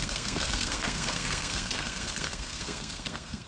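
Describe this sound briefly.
Wheelchair wheels rolling over a gravel path: a steady crunching crackle with many small sharp clicks from the stones.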